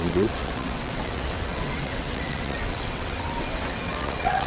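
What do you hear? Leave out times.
Steady, high-pitched insect chorus over a low background rumble.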